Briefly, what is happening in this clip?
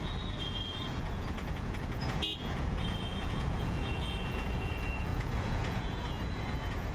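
Congested city traffic at a crawl: engines of trucks, motorcycles and auto-rickshaws running with a steady low rumble.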